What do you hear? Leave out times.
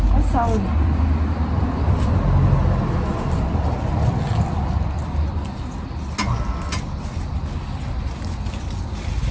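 Leafy greens being picked by hand.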